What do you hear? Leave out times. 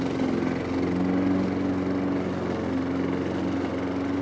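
Honda HRD 536 self-propelled hydrostatic lawn mower running steadily under load, cutting tall, dense grass.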